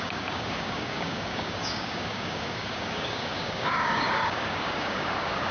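A crow gives one short caw about three and a half seconds in, over a steady outdoor background hiss with faint chirps of small birds. A sharp click comes just after the start.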